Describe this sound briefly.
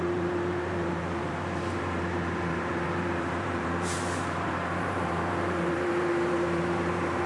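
Metro-North diesel push-pull test train rolling slowly over a grade crossing: the coaches' wheels running on the rails over the steady hum of the Brookville BL20GHM diesel locomotive pushing at the rear, which grows louder as the locomotive draws near.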